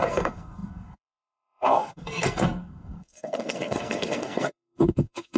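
Edited kitchen sounds from a small electric cooker pot. First come knocks and clinks as a plastic steamer basket is set into the pot, then a stretch of steady bubbling under the glass lid, and a few short sharp knocks near the end.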